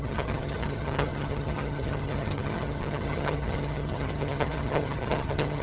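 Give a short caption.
EA189 1.5 TDI four-cylinder diesel engine idling steadily, heard from inside the car's cabin.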